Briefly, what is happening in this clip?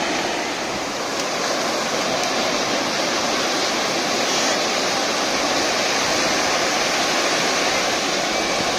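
Rough, stormy surf breaking and washing up a sandy beach, a steady rushing hiss.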